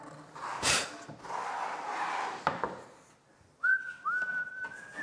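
A knock about a second in, then a scraping slide for a couple of seconds as the plunge saw is handled on its guide rail. From about four seconds a man whistles a single held note that drops lower and wavers near the end.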